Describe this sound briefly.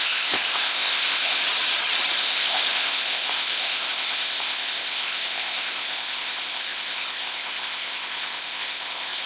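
Hot oil sizzling steadily around flour-dredged chicken wings deep-frying in a pan.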